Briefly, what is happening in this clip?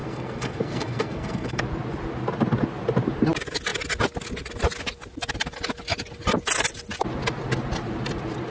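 A hand chisel paring wood off an acoustic guitar's neck heel, a quick run of small scraping clicks.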